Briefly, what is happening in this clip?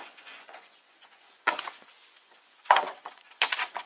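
Wooden junk and old boards being thrown around and landing in a wooden-sided tractor trailer: a series of separate wooden knocks and clatters.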